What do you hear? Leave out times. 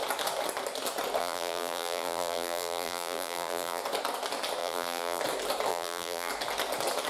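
Ice cubes rattling hard and fast inside a metal cocktail shaker being shaken vigorously, a dense, steady clatter.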